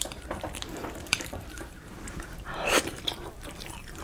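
Chopsticks clicking against a ceramic bowl while picking at and pulling apart sauce-covered sticky rice, in small scattered clicks with one louder, longer noisy sound about three seconds in.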